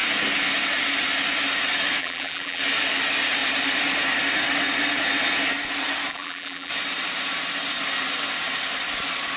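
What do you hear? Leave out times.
Band sawmill running steadily, its motor and band blade making a continuous machine noise.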